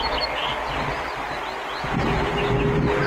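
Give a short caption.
Distant civil-defence siren sounding a test alarm.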